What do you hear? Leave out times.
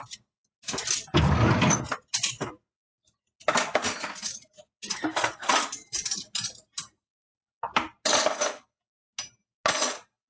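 Kitchenware clinking and clattering in repeated short bursts as items are taken from a dish rack and put away into a kitchen drawer.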